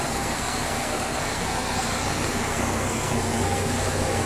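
Battery-recycling plant machinery running: a steady mechanical hum and whir of motors and fans, without changes or impacts.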